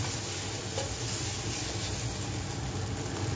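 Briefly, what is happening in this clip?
Celery and tofu strips sizzling in a hot wok while a wooden spatula stirs and scrapes them, with scattered light clicks of the spatula against the pan.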